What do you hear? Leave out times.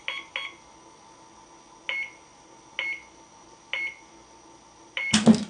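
Microwave oven keypad beeping as its buttons are pressed: about eleven short, high beeps at uneven intervals.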